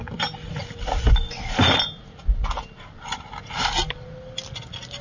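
Scattered light knocks and clicks with a few clinks, irregular and denser near the end, as of small things being handled.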